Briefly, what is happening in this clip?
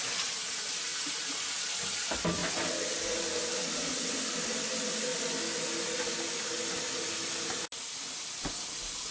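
Water pouring steadily from a hose or tap into a wringer washer's tub full of clothes, filling it with rinse water.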